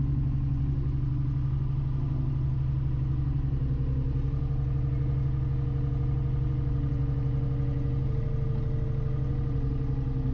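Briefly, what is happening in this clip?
Kramer wheel loader's diesel engine running steadily, heard from inside the cab, with a fainter whine that rises and falls in pitch as the machine drives along carrying a log.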